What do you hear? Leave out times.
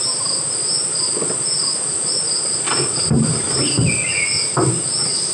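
Forest insects.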